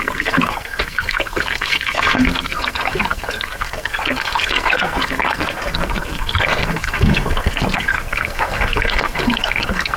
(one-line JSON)
{"title": "under binkchorstbrugge, Den haag", "date": "2011-12-15 16:00:00", "description": "hydrophones under water, nikolaj Kynde", "latitude": "52.06", "longitude": "4.34", "altitude": "2", "timezone": "Europe/Amsterdam"}